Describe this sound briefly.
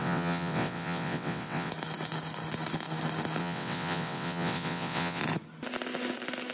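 Stick (arc) welding on steel.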